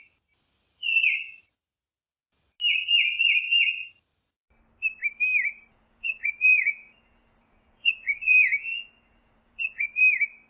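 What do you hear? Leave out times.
Tufted titmouse calling: clear whistled notes repeated in short series, starting as quick rapid runs.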